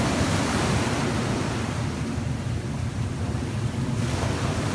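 Ocean surf breaking and washing up a sandy beach, with wind buffeting the microphone. The hiss of the wash thins out in the middle and rises again about four seconds in as a wave runs in.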